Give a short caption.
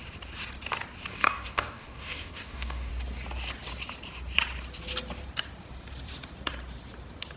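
Origami paper being folded and creased by hand: soft rustling and crinkling with irregular crisp crackles as folds are pressed.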